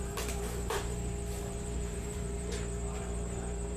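Steady electrical mains hum, with a few light clicks from a trading-card box and its foil wrapper being handled; the sharpest click comes about a second in.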